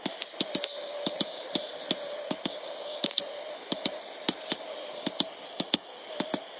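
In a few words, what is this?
hammer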